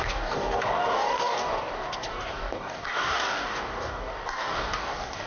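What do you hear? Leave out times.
Badminton rackets striking the shuttlecock in a fast doubles rally: a string of sharp cracks at irregular intervals, some in quick pairs. Arena crowd noise rises and falls between the shots.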